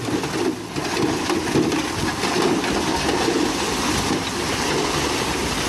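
Dump truck with its bed tipped up, engine running, as a load of rocky soil and stones pours out and tumbles onto a pile: a dense, crackly rumble.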